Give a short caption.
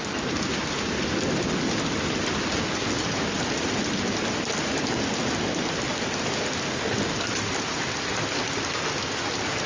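Heavy rain pouring steadily, hissing on pavement and lawn, with close drops ticking sharply on the porch railing.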